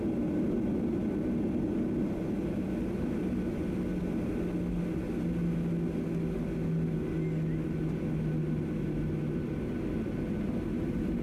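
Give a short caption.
Cabin noise inside a Boeing 737-800 during taxi: its CFM56-7B jet engines running at low power make a steady, dense hum.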